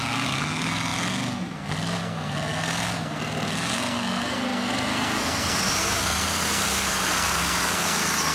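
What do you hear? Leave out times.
Off-road race trucks' engines labouring through deep mud, their revs rising and falling.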